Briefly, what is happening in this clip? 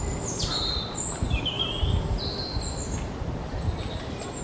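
Wild birds singing and calling.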